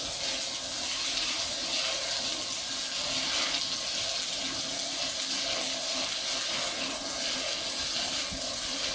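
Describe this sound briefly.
Stick (shielded metal arc) welding.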